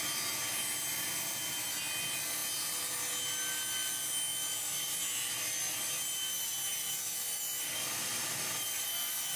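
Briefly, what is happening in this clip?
Table saw running and ripping long thin wooden strips as they are pushed along the fence, a steady loud blade-through-wood sound.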